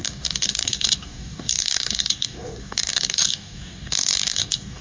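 Teeth of a comb scratched with a thumb: a fast run of separate clicks near the start, then three longer rattling strokes about a second apart.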